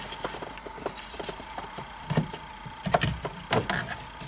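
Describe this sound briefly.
Scattered clicks and taps of the BMW E46's wood dash trim being fitted and pressed back into its metal retaining clips.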